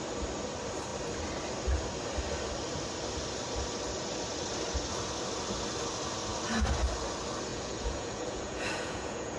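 A woman breathing deeply against a steady low hiss as she recovers from a hard set of kettlebell swings. A few soft low thumps come through, the loudest about seven seconds in.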